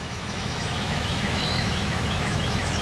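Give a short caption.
Outdoor ambience fading in: a steady low rumble with birds chirping and calling over it at intervals.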